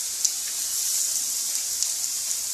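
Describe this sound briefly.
Drumstick-flower pakoras in gram-flour batter deep-frying in hot mustard oil in a kadai: a steady sizzle with many small crackles and pops as more fritters are dropped in.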